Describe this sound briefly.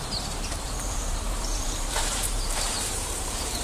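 Street ambience: a steady low rumble with short, faint bird chirps now and then.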